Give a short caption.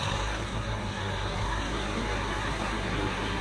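Kubota M6040SU tractor's diesel engine running steadily under load as it works through flooded paddy mud with its blade and rotary tiller.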